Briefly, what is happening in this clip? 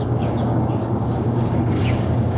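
Sparrows chirping.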